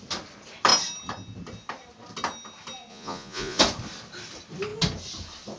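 Several scattered knocks and clatters, the loudest about three and a half seconds in, one just over half a second in followed by a brief high ringing.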